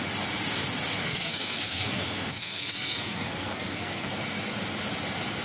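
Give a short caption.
Packaging machinery running with a steady low hum, cut by three bursts of compressed-air hiss.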